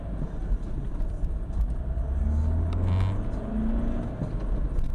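Car engine and road noise heard from inside the cabin as the car pulls away from a stop and gathers speed. The engine note rises about halfway through.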